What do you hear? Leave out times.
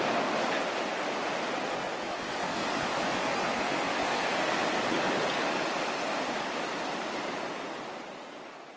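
Small waves breaking and washing up a sandy beach.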